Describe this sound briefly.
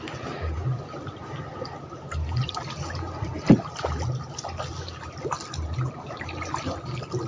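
Water sloshing and gurgling around a small fibreglass boat as it is moved through the shallow water of a fishpond.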